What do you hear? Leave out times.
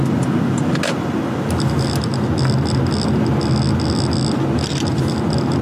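Car driving along: steady tyre and road noise with engine hum and no change in pace.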